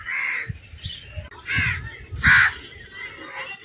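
A crow cawing three times, the last call the loudest.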